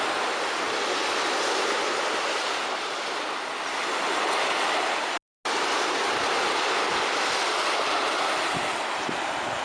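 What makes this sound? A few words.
sea waves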